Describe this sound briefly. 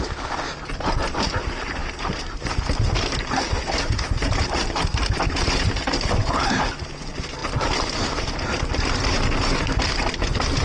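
Mountain bike riding down a rocky dirt trail: tyres crunching over dirt, stones and dry leaves, with the bike rattling and knocking over each bump and a steady rumble of wind on the camera microphone.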